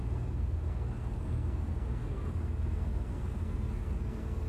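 Diesel engine of a Shinkansen overhead-line maintenance rail vehicle running, a steady low rumble.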